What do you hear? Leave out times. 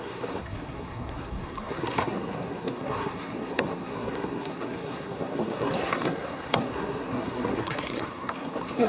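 Small waves lapping and slapping against a kayak's hull, with wind on the microphone.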